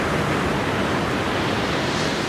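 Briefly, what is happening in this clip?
Ocean surf breaking and washing up the beach.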